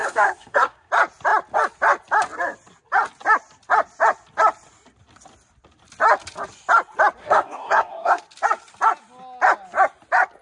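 Young black German Shepherd barking in rapid strings, about three or four barks a second, at a decoy in a bite jacket during protection training, with a pause of about a second and a half around four and a half seconds in.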